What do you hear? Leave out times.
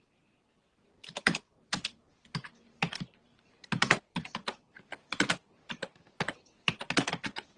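Computer keyboard keys tapped in an irregular run of sharp clicks.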